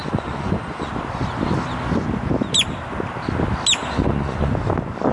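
Male boat-tailed grackle calling: short, sharp, high whistled notes, two of them about a second apart midway, over a constant low rumbling noise.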